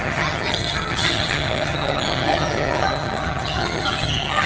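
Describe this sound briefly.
Basketball bouncing on a hardwood gym court during live play, with a few short squeaks of sneakers, over indistinct voices of players and spectators in the hall.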